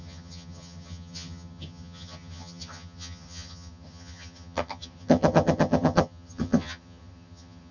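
Thick batter being mixed in a steel bowl, with soft wet squelches and small clicks. About four and a half seconds in comes a rapid run of about a dozen sharp clacks over a second and a half, utensils rapping against the steel bowl.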